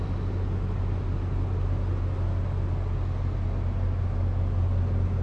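Steady low mechanical hum, several low tones held level, with an even rushing noise over it.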